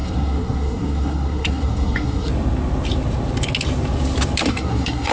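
Steady low hum of a car interior, with a few faint ticks and a small cluster of clicks near the end.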